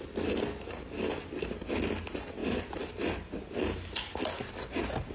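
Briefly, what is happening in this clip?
Close-miked biting and chewing of crumbly frozen 'buckwheat ice' chunks.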